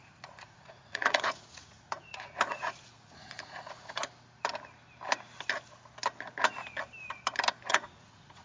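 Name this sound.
faucet work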